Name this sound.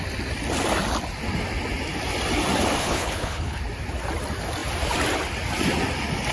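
ocean waves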